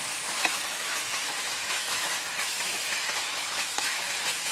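Raw chicken pieces sizzling steadily in hot oil in a frying pan as they are turned with a wooden spatula, with a few light clicks of the spatula against the pan.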